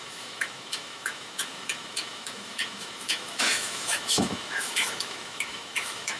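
A timer ticking steadily, about three ticks a second, as the challenge runs against the clock. A single louder knock lands about halfway through, with a few softer knocks after it.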